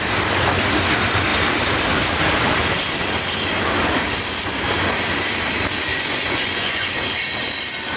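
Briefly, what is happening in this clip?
Florida East Coast Railway freight train of steel hopper cars rolling past at close range: a steady rumble and rush of wheels on rail, with thin high-pitched wheel squeal over it and a few brief lulls between cars.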